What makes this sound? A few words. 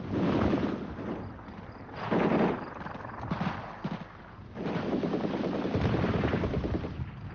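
gunfire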